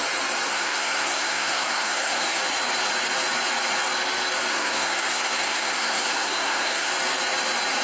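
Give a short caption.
Ridgid wet/dry shop vacuum running steadily with a hum and a high whine, its hose drawing on a blocked toilet drain that is not giving up the clog.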